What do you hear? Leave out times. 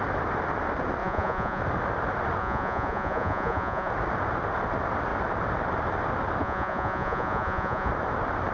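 Wind rush and engine of a 2015 Yamaha FZ-07, a 689 cc parallel twin, while riding at about 40–50 mph, picked up by a helmet-mounted camera.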